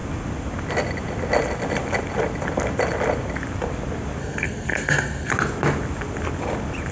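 Cat crunching dry kibble: irregular crisp bites, with a quick run of louder crunches about five seconds in.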